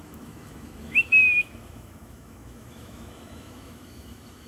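A person whistles once to a puppy: a short whistle about a second in that glides up briefly, then holds one pitch for about half a second, over a faint steady background hum.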